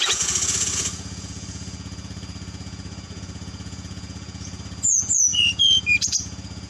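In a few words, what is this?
flycatcher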